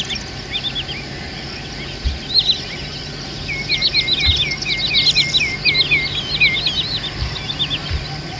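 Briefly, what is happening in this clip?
Wetland birds calling over a steady low background din: many short chirps and whistles from several birds.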